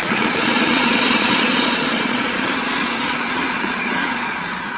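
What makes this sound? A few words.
food processor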